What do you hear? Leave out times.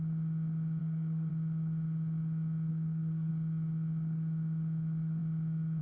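Electric motor and propeller of an FPV Skyhunter plane running at steady throttle, heard from its onboard camera as a loud, steady hum that holds one pitch throughout.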